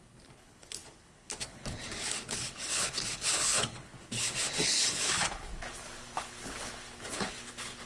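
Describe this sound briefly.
Blue painter's tape being pulled off the roll and torn in repeated ripping bursts, with rubbing as the strips are pressed down along the rocket's fin joints.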